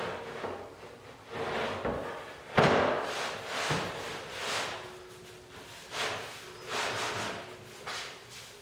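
MDF sled base being slid and pivoted across a metal table saw top: repeated scraping swishes of board on metal, with one sharp knock about two and a half seconds in.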